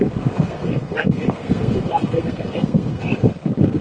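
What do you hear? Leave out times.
Wind buffeting the microphone aboard a small sailboat under sail, with water washing past the hull and short knocks.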